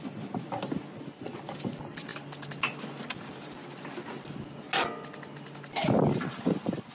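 Cloth rubbing and wiping over a stainless steel stove top, with faint scattered clicks. A sharp click comes about four and a half seconds in, and a louder knock follows a second later.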